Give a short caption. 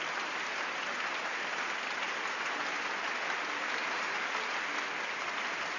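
Large concert audience applauding steadily and at length, without a break: the sustained applause that calls a soloist back for an encore.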